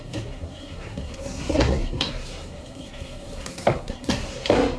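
Knocks and clunks of a sand-filled copper tube and a small rubber-and-metal pulley being handled on a wooden workbench as the tube is bent by hand around the pulley. The knocks are scattered, with a louder cluster of three near the end.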